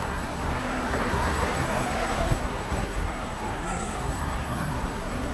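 Road traffic: a car passes close by, its tyre noise swelling to a peak about one and a half seconds in and then fading, over a steady low rumble of other traffic.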